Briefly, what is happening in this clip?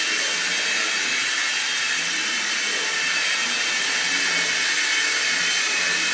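Swift mini RC helicopter in flight: its small electric motors and twin rotors give a steady high whine whose pitch wavers slightly as it hovers and moves.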